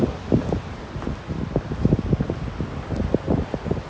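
Wind buffeting the microphone in uneven gusts, a rumbling noise that rises and falls.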